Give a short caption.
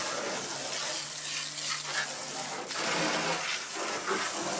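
Water sprayed onto the floor of a truck cab: a continuous rush of splashing water that starts suddenly and shifts as the spray moves around.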